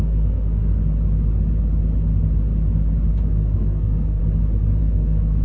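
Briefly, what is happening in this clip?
Komatsu PC210 excavator's diesel engine idling steadily, heard from inside the cab.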